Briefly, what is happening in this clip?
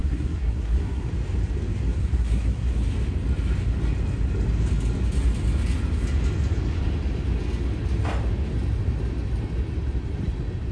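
Freight train's covered hopper cars rolling past at close range.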